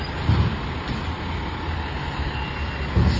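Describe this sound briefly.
Fire truck diesel engines running.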